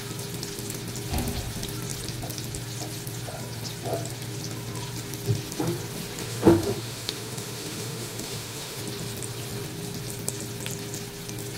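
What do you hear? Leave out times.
Crumbled chorizo frying in oil in a pan.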